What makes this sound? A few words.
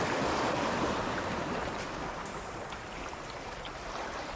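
sea waves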